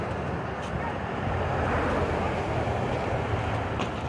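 Wind buffeting the phone's microphone while walking a trail: a steady rushing noise over a low rumble that swells and eases, with a few faint clicks about a second in and near the end.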